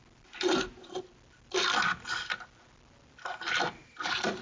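Handling noise from a die-cast toy car and a plastic storage case: a few short, soft clicks and rattles as the car is turned in the hand and moved about.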